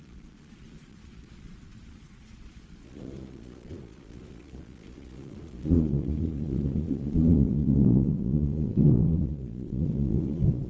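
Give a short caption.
Thunder.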